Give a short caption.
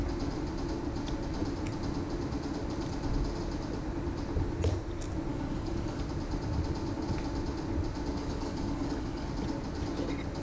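A steady mechanical hum, such as a motor or fan, with a few sharp clicks.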